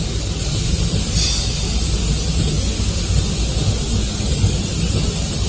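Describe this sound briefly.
Steady hiss of background noise with a low rumble underneath, unchanging throughout.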